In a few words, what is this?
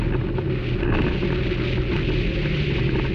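motorcycle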